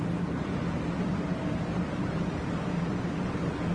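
Steady low hum of a 500 Series Shinkansen train at the platform, with a few held low tones in it.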